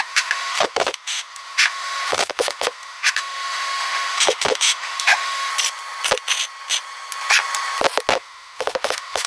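Welding arc crackling in short runs as misplaced bolt holes in a steel block are filled with weld, with sharp metallic knocks and clicks in between.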